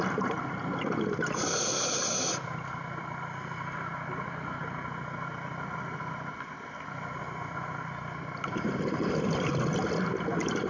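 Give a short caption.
Scuba diver breathing through a regulator underwater: hissing inhalations and gurgling exhaled bubbles, about three breaths, over a steady low hum.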